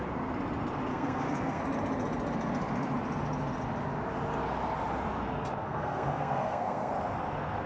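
Steady road traffic noise from cars and trucks passing on a highway, with low engine hum swelling now and then as vehicles go by.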